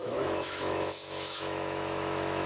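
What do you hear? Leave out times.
Compressed-air blow gun hissing over an engine block's cylinder deck, clearing off aluminium particles. It fires two short blasts.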